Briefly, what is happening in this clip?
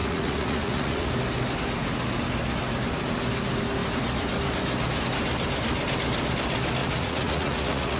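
Steady din of running factory machinery, a multi-needle quilting machine at work among it, over a low steady hum.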